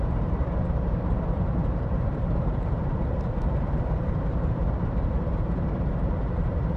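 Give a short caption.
British Rail Class 08 diesel-electric shunter's English Electric six-cylinder engine running steadily at low revs, with a thin steady whine above the engine note.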